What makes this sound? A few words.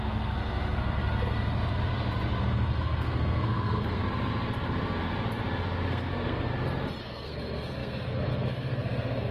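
diesel train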